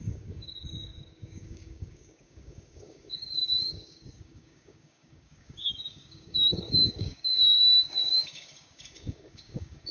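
A bird giving high, steady whistled notes in three spells, the last and longest about five and a half seconds in. Underneath is an irregular low rumble of wind buffeting the microphone, loudest around six and a half seconds in.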